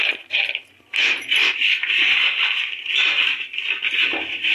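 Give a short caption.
Crisp fried besan sev being poured into a plastic container.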